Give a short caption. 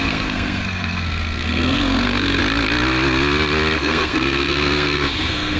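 Yamaha YFZ450 race quad's single-cylinder four-stroke engine under hard throttle, revving up and backing off over and over as it shifts and brakes.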